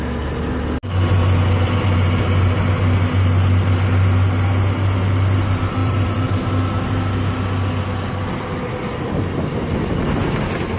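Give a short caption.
Bus engine running steadily under way, heard from inside the driver's cab, with road and wind noise.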